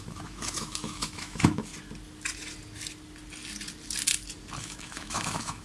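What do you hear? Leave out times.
Hands tearing naan bread and handling the food on the platter close to the microphone: a run of short, irregular rustles and tears.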